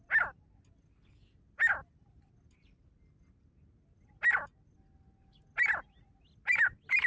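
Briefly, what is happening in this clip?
Grey francolin calling.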